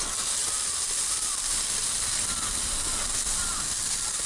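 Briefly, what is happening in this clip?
Meat sizzling on a wire-mesh grill over charcoal.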